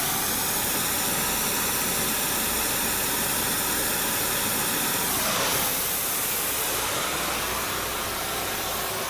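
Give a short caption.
Powder flame-spray torch hissing steadily as it sprays the buildup coat onto a lathe-turned spindle's worn seal journal, rebuilding the journal.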